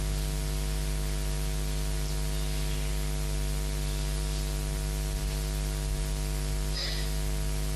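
Steady low mains hum with hiss from the audio chain, with no speech or singing; a faint short noise about six and a half seconds in.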